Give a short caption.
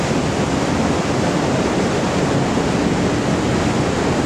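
A tall waterfall plunging onto rocks, heard close up as a loud, steady rush of falling water.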